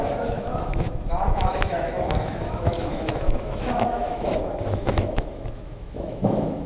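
Indistinct voices echoing in a large indoor hall, with scattered sharp knocks and thuds.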